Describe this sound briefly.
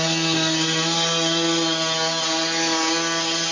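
A loud, steady machine hum at one unchanging pitch with many overtones.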